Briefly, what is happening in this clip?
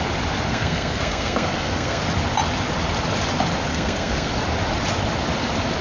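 Fast river water rushing, a steady hiss.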